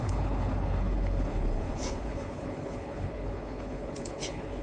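Low background rumble, strongest in the first two seconds, with a few faint clicks near the start, about two seconds in and about four seconds in.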